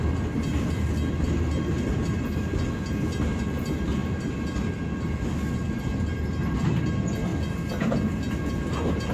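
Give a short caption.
Loaded flatcars of a military freight train rolling past: a steady rumble of steel wheels on rail, with a thin, steady high whine running over it.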